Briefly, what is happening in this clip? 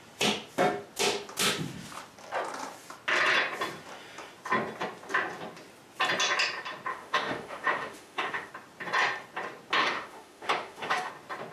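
Irregular clinks, taps and knocks of small metal parts and hand tools as a fastener is fitted into a casting on a lathe bed.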